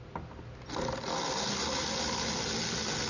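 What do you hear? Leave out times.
Milwaukee cordless ratchet with a 10 mm socket backing out a plastic 10 mm hex-head bolt. A few light clicks come as the socket is seated.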